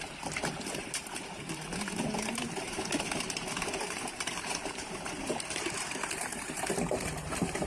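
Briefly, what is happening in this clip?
Water splashing and slapping in many small irregular bursts as pangasius catfish crowded in a seine net thrash at the surface of a pond.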